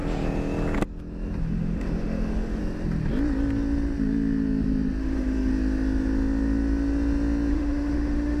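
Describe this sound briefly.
Kawasaki Ninja 400 parallel-twin engine running at a steady cruise, heard from the rider's helmet with low wind rumble on the microphone.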